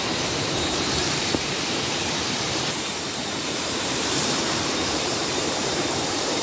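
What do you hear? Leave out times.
Muddy, rain-swollen stream rushing over rocks in a steady, even rush of water.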